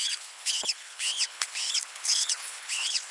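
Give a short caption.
Ospreys calling.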